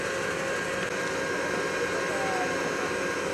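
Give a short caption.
Steady hum and hiss of running machinery, with a constant whine held at one pitch throughout.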